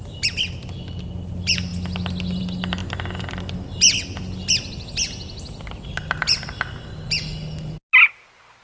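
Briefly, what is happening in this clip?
Woodpecker calling. First come sharp, short, high notes at irregular intervals over a steady woodland background with a thin, steady high tone.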